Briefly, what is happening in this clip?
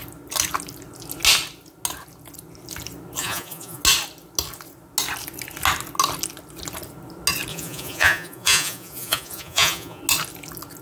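Raw chicken pieces being mixed through a thick yogurt and spice marinade.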